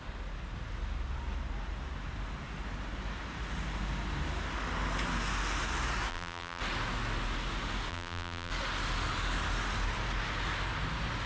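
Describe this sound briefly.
City traffic on a rain-wet street.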